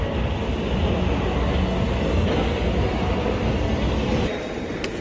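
Escalator running: a steady low mechanical rumble that drops away about four seconds in.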